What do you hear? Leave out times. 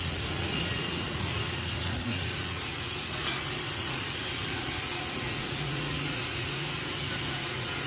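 MIG welding on a steel-tube frame: a continuous crackling hiss with a low hum.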